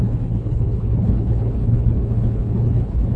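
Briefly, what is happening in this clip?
Car cabin noise at highway speed: a steady low rumble of engine and tyres on the road.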